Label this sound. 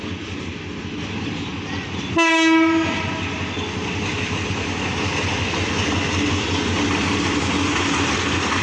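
train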